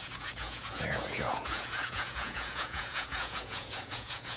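Two-inch paint brush scrubbed hard back and forth across a canvas wet with liquid white: bristles rasping on the canvas in quick, even strokes, several a second.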